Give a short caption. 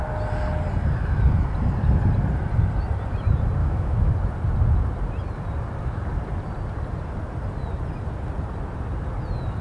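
Low, uneven rumble of wind on the microphone.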